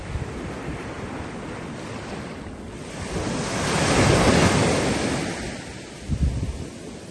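Small waves breaking and washing up a sandy beach, one surge building to its loudest about halfway through and then fading, with wind buffeting the microphone in a few low thumps.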